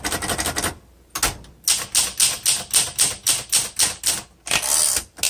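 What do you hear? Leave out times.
Typing on a 1961 Olympia SM7 manual typewriter.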